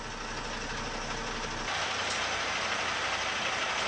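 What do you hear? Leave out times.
Diesel semi-truck engines idling steadily.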